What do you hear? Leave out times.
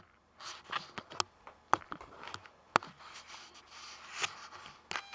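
A large dog chewing and worrying a toy on the carpet: scratchy rustling and sharp clicks.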